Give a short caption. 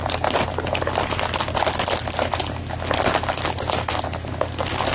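Long fingernails tapping and scratching on a plastic-wrapped cardboard tea box: a quick run of crisp clicks and crinkling.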